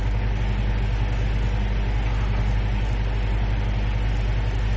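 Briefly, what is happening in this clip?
Steady low electrical hum with a constant hiss over it: the background noise of a desktop recording microphone, with no other sound.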